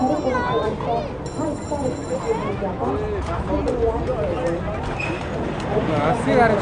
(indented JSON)
{
  "title": "National amusement park, Ulaanbaatar, Mongolei - rollercoaster",
  "date": "2013-06-01 15:16:00",
  "description": "a rollercoster for one person at a time, the cart were pulled to a high point and took than his way along the rails",
  "latitude": "47.91",
  "longitude": "106.92",
  "altitude": "1291",
  "timezone": "Asia/Ulaanbaatar"
}